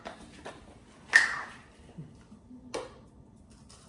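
Small spice jar being handled and opened: a few light clicks, then one louder, sharper sound about one and a half seconds in, and another click near three seconds.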